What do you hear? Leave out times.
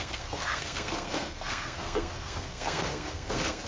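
Plastic packaging bag crinkling and rustling as it is handled and pulled off a boxed subwoofer, with irregular crackles throughout.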